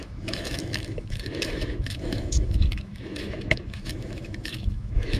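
Irregular sharp clicks and light rattling, with soft rustling between them.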